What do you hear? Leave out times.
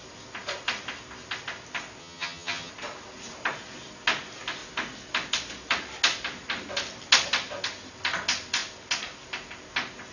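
Chalk writing on a chalkboard.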